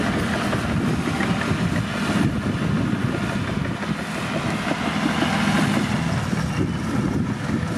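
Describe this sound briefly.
Caterpillar bulldozer's diesel engine running steadily as the dozer works.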